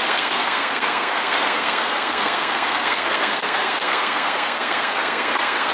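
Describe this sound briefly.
Steady rain falling, with many separate sharp drop hits heard over the even hiss of the downpour.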